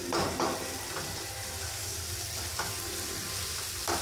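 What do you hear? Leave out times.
A wooden spatula stirs a thick masala frying in oil in a nonstick pan, over a steady sizzle.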